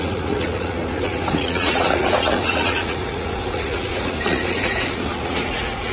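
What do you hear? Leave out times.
Diesel-hauled passenger train rolling into a station.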